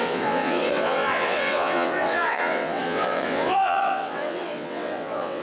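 Several voices chattering and calling out at once in a large hall, dropping somewhat from about three and a half seconds in.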